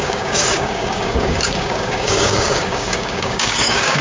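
Thick spicy jjamppong sauce bubbling in a wok as a spatula stirs and scrapes through it, in several short bursts, the loudest near the end.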